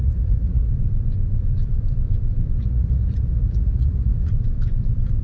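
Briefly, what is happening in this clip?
Idling car engine heard from inside the closed cabin: a loud, steady low rumble with a quick, even pulse. A few faint clicks from eating come through over it.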